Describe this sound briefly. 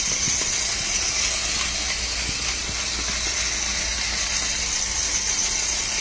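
Small LEGO train's motor and wheels running on plastic track.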